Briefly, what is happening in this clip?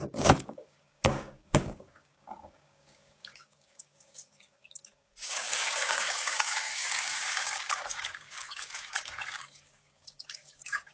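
Salted napa cabbage leaves rustling and crackling as hands rub salt into them and wring them out.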